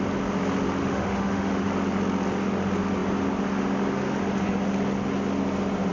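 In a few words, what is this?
mechanical hum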